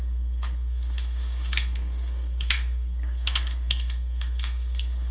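Typing on a computer keyboard: a dozen or so irregular key clicks over a steady low hum.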